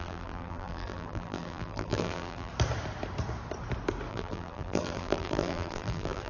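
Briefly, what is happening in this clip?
Football kicked and juggled with the feet in freestyle lower-body tricks.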